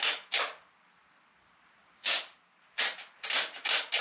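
Bolt-action precision rifle worked during dry-fire practice: a string of about eight sharp clicks and clacks from the bolt and trigger, two or three at the start and five more in quick succession from about two seconds in. No round is fired.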